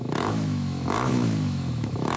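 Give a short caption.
BMW G310 R's single-cylinder engine through an aftermarket headerback exhaust with a slip-on muffler.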